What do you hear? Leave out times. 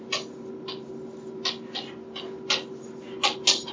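Chalk writing on a blackboard: a string of short, irregular taps and clicks as the chalk strikes and leaves the board, over a steady faint hum.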